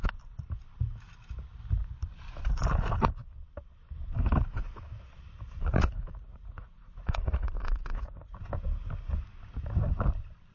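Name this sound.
wind noise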